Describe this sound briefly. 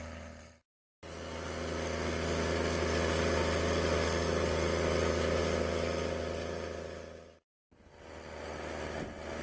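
New Holland T7070 tractor's diesel engine running steadily while pulling a reversible plough through the soil, in a string of short clips with brief breaks between them.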